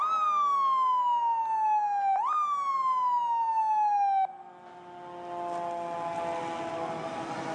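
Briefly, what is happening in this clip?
Fire engine siren sounding.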